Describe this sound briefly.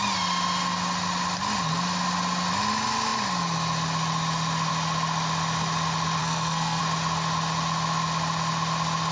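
Work Sharp Ken Onion Elite belt sharpener's motor starting and running loud.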